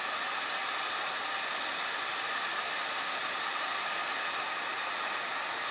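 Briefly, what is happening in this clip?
A few handling knocks.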